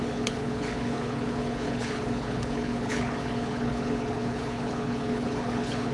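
A steady hum holding a few fixed tones over faint hiss, with several faint ticks scattered through it.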